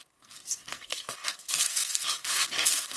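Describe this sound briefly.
Tissue paper crinkling and rustling and a cardboard mailer box being handled, in many irregular short bursts, as small boxed items are wrapped and packed.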